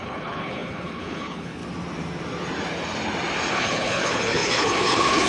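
Jet engines of a Boeing 737 airliner running at high power on its take-off roll, a steady roar with a thin high whine that grows steadily louder.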